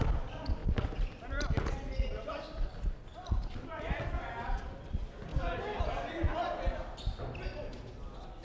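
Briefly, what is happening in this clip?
A basketball being dribbled on a hard outdoor court, with repeated bounces and thuds throughout, over the voices of players and onlookers.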